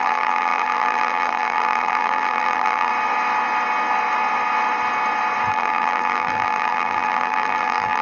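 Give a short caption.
Simulated CNC milling machine running in the SwanSoft simulator software.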